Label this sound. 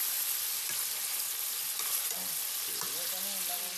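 frying food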